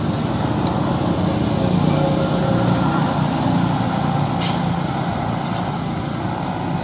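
Low rumble of a distant motor vehicle engine, swelling a little about two seconds in and slowly fading, with a few faint clicks.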